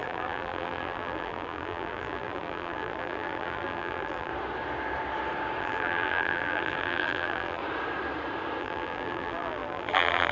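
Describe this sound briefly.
Airbus A380's four Rolls-Royce Trent 900 turbofans running at taxi power as the airliner rolls along the taxiway: a steady jet whine with two high, steady tones over a continuous rush.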